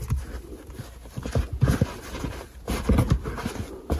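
Snapback caps being handled and shifted on a shelf: faint, irregular soft knocks and fabric rustles as the caps and their stiff brims are moved.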